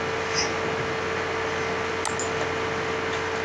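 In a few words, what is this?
computer mouse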